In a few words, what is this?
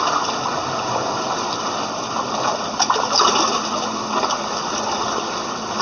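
water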